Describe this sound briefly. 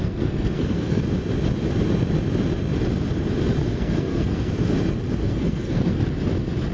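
Touring motorcycle cruising on a wet road: steady wind rush and road noise with the engine beneath it, heaviest in the low end.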